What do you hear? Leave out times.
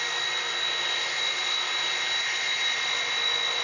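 Jet airliner engines running up close: a steady rushing noise with a high, steady whine.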